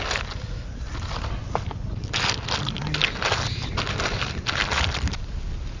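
Clam shells clattering and scraping against each other and the aluminium pot as they are stirred with a stick, in several bunches of rapid clicks.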